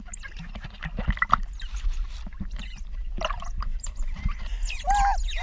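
Pool water splashing and sloshing against a camera at the waterline, with baby otters squeaking in short high calls, most of them near the end.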